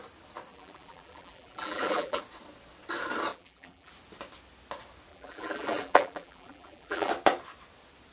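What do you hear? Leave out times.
Scissors cutting fiberglass cloth: a series of short, uneven snips in runs with brief pauses, as the cloth is trimmed to fit a surfboard for a laminated patch.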